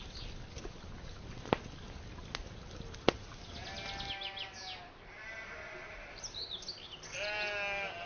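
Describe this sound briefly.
A flock of sheep bleating.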